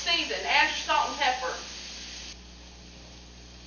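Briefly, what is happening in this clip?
Diced onion, carrots and celery sizzling in hot bacon grease in a cast-iron skillet, with a few sharp knocks of a wooden spatula against the pan.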